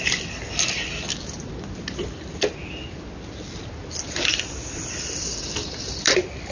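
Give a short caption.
Handling sounds of a fishing rod and spinning reel.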